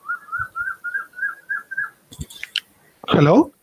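A quick run of about nine short, high whistled chirps, around five a second, lasting about two seconds, followed by a few faint clicks.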